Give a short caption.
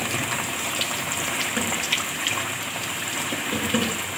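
A puri deep-frying in hot oil.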